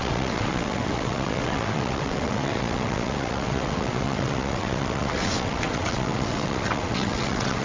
Ascolto il tuo cuore, città. I listen to your heart, city. Several chapters **SCROLL DOWN FOR ALL RECORDINGS** - Round midnight with sequencer but without LOL
"Round midnight with sequencer but without LOL in background in the time of COVID19" Soundscape
Chapter CXX of Ascolto il tuo cuore, città. I listen to your heart, city
Tuesday, July 27th – Wednesday, July 28th 2020, four months and seventeen days after the first soundwalk (March 10th) during the night of closure by the law of all the public places due to the epidemic of COVID19.
Start at 11:47 p.m. end at 00:## a.m. duration of recording 20’14”